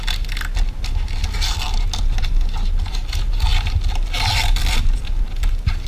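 Foil wrapper of a Panini Zenith hockey card pack being torn open and crinkled by hand: a run of rustling tears, loudest about one and a half seconds in and again around four and a half seconds in.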